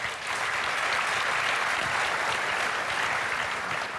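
Audience applauding: a dense patter of many hands clapping that builds within the first half second and then holds steady.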